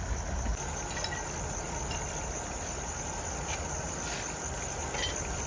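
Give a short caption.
A steady high-pitched insect chorus, with scattered sharp clicks of spoons against metal plates.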